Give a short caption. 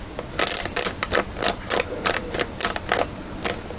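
Sharp taps and clicks on Pokémon trading cards, coming in quick irregular runs with short pauses between them.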